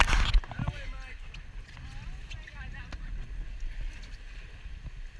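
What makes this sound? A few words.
river water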